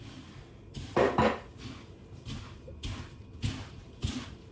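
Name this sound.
hand mixing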